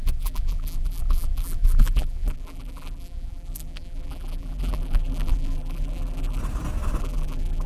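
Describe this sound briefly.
Pencil scratching on drawing paper.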